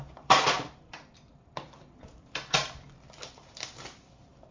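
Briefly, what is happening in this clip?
Hands unboxing a trading-card box: cardboard sliding and rubbing, and the inner case knocked and set down, as scattered clicks, taps and short scrapes at an uneven pace.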